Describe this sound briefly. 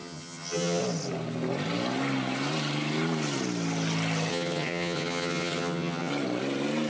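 Modified pickup truck's engine revving hard on a dirt obstacle course, its pitch rising and falling with the throttle.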